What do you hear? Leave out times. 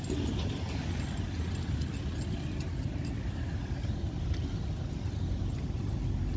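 Steady low rumble of vehicle engines and tyres in slow-moving traffic, heard from inside a car.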